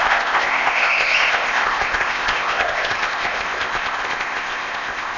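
Large auditorium audience applauding, with one person whooping about a second in; the applause eases off gradually.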